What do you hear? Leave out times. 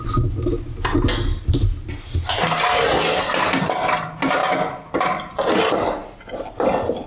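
Handling noise on a workbench as a work light and its cord are set up: irregular clinks, knocks and rustling of objects being moved and set down.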